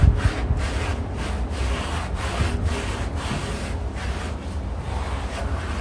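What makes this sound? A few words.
rubbing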